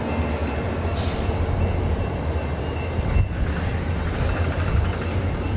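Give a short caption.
VIA Rail passenger train hauled by EMD F40PH-2 diesel locomotive 6428 pulling out.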